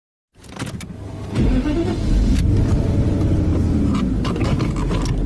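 A few sharp clicks, then about a second and a half in a car engine starts and runs steadily, with occasional clicks over it.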